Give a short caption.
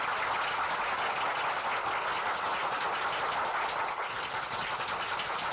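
Audience applauding: many people clapping in a dense, steady patter at an even level.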